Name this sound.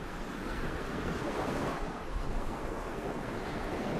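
waves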